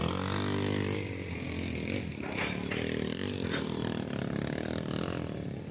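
Motorcycle engine revving as it is ridden through mud on a steep dirt road, its pitch rising and falling with the throttle.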